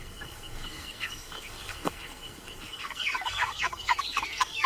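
A flock of meat chickens peeping: many short falling chirps overlapping, getting much busier about three seconds in. Over the first few seconds a thin, steady high tone sits faintly underneath.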